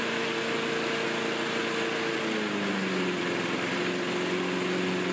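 Mountfield Emperor lawnmower's Briggs & Stratton petrol engine running steadily. Its note drops as the throttle is pulled back about two and a half seconds in, then holds lower and cuts off right at the end.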